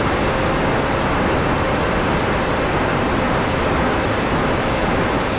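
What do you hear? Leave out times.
Steady rushing airflow noise on the microphone of an Eachine Micro Skysurfer RC plane's onboard camera in flight, with a faint steady hum from the electric motor and propeller underneath.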